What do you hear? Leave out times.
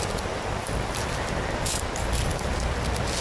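Mostly near silence.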